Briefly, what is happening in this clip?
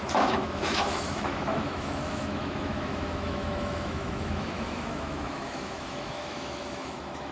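Hitachi Zaxis 350 excavator's diesel engine and hydraulics running under load as it digs and swings, the drone rising and falling in pitch.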